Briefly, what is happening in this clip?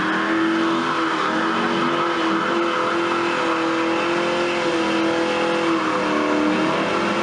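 An American muscle car's engine held at high revs through a long burnout, its pitch wavering only slightly, over the hiss and screech of rear tyres spinning on asphalt.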